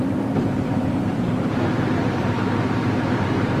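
Toyota Land Cruiser 80-series engine running steadily, a continuous low hum with a hiss over it.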